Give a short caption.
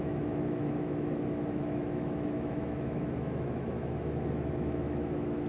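Steady mechanical hum with several held tones over a low drone, unchanging throughout.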